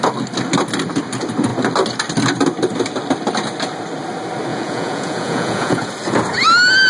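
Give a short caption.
Log-flume boat clattering and knocking along its trough.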